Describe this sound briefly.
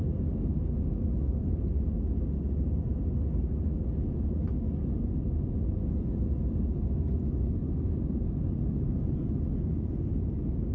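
Airbus jet airliner heard from inside the cabin on its takeoff roll: a steady low rumble of engines and runway.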